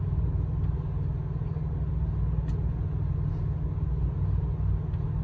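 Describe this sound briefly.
Amtrak California Zephyr passenger train rolling along the track: a steady low rumble of the running train, with a few faint ticks.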